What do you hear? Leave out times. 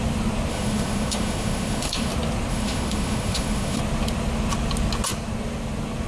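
Scattered light metallic clicks and taps as a starter motor and its mounting bolt are handled and fitted into place by hand, over a steady low hum.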